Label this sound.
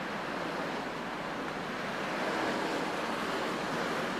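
road traffic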